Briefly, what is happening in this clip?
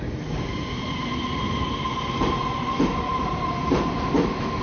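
A Taiwan Railway EMU3000 electric multiple unit pulling out of the station and gathering speed.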